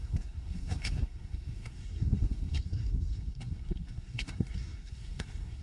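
Footsteps crunching on hard snow, a sharp step roughly every half second to second, over a steady low rumble.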